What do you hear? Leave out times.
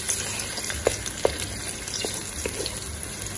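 Cut scallion pieces sizzling in a little hot oil in an aluminium pot as a wooden spoon stirs them around.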